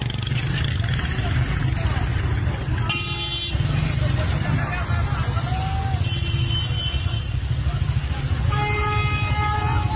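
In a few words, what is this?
car horn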